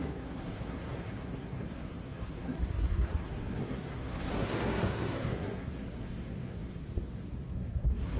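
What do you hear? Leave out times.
Ocean surf: waves washing in and drawing back.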